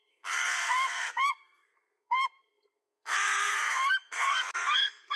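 White-tailed eagle giving a series of short, sharp, high yelping calls, mixed with about four harsh caws from a crow that is harassing the eagle.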